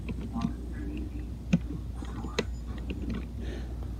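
Near-quiet room tone with a few faint clicks of plastic Lego pieces being pressed and handled on the model, the two clearest near the middle.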